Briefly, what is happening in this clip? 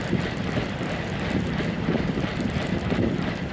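Wind buffeting the microphone over a steady low rumble, with faint ticking and a few soft knocks as a multiplier fishing reel is slowly wound in.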